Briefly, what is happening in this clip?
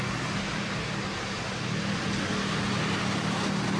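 Federal Signal STH-10 siren winding down after its test, now a low, steady hum nearly five minutes into its coast-down.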